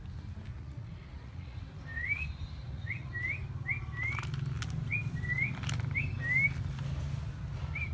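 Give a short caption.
Young crested goshawk giving short, rising whistled calls, repeated many times in quick runs of two or three with pauses between.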